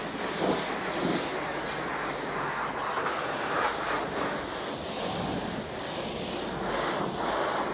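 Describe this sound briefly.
High-pressure water jet from a self-service car wash wand spraying a car's body, a steady hiss with small surges.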